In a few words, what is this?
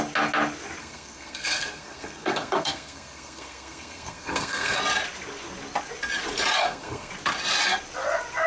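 scraping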